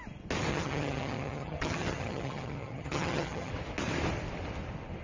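Kerala temple-festival fireworks (vedikkettu): heavy ground-fired explosives going off in a series of four big blasts about a second apart, each with a long rolling tail.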